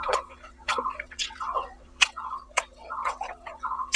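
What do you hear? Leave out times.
Close-up eating sounds.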